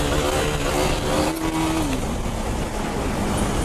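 Motorcycle engine running under way at road speed, its pitch holding steady and then dropping about two seconds in as the revs fall. A steady rushing wind and road noise runs under it.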